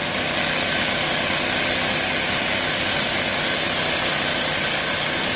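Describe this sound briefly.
Toku TS 55 pneumatic rock drill hammering steadily as its drill steel bores into rock, a loud, dense, unbroken rattle.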